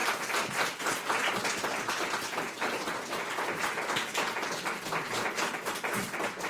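Audience applauding: many people clapping at once, fading out near the end.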